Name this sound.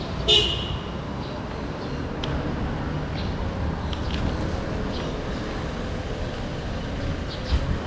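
car horn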